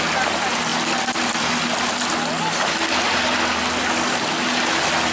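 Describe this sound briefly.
Ocean surf washing in steadily.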